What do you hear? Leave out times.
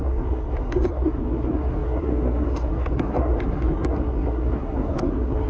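Wind buffeting the microphone of a handlebar-mounted camera on a road bike riding at speed, a loud, steady low rumble. Faint scattered ticks sound over it.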